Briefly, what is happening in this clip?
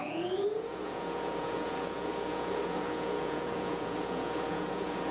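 Bandsaw starting up.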